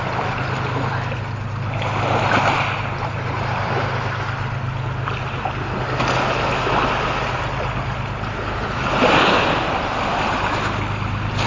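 Lake water washing against the pebble shore, with wind rumbling on the microphone. The wash swells up three times.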